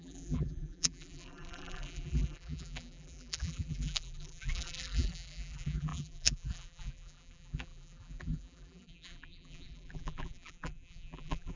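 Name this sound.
trolling motor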